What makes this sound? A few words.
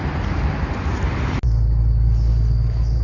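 leaf litter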